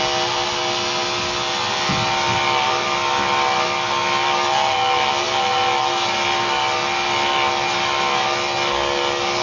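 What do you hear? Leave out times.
Electric dog grooming clippers running with a steady buzz at one constant pitch while they clip a dog's coat.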